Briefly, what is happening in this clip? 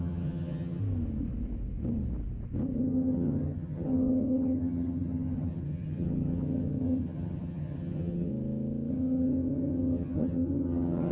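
A 1000cc Yamaha R1 inline-four engine in a quad, running through traffic. Its pitch rises and falls as it accelerates, shifts and eases off.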